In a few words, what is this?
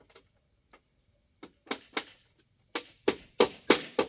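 knocking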